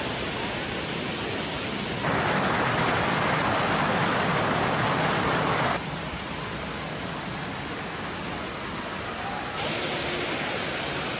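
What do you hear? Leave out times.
Steady rushing water of a cascading waterfall and river, an even hiss with no tone in it. It comes in cut segments.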